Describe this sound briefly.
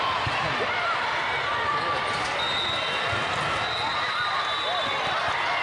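Volleyball rally in a busy gymnasium: many overlapping voices from players and spectators, sneakers squeaking on the sport court, and the ball being struck now and then.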